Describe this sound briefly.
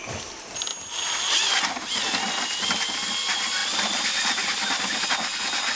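Irregular scrapes and clatters as gravel is shovelled into a bucket of water.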